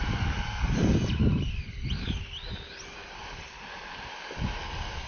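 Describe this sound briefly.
Brushless electric motor of a radio-controlled Team Associated Apex2 Hoonitruck (3652-size, 3500 kV, 2S) whining as it accelerates and backs off, the pitch sweeping up and down again and again while the car slides around. Bursts of low rumble come in several times.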